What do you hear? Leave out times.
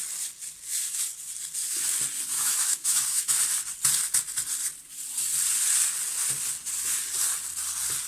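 Thin plastic freezer bag crinkling and rustling in irregular crackles as it is twisted and tied shut around a load of rosehips.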